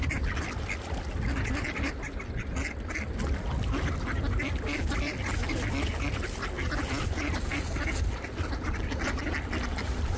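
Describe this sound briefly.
A flock of ducks quacking busily and out of step while they are being fed, many short calls overlapping.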